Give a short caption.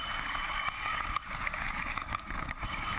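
Traxxas E-Revo electric RC monster truck driving through snow, heard from a GoPro mounted on it: a steady motor and drivetrain whine over a rush of noise from the tyres and the spraying snow.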